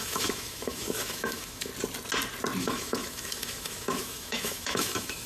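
Wooden spoon stirring chopped onion, celery, bell pepper and garlic in a roux in a stainless steel Instant Pot inner pot. Irregular sharp scrapes and knocks of the spoon against the pot sound over a faint sizzle from the sauté setting.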